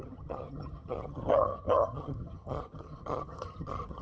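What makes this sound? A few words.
dog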